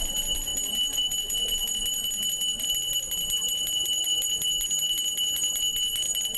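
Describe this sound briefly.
Small metal hand bell shaken fast and without pause, a steady high ringing made of many quick strikes.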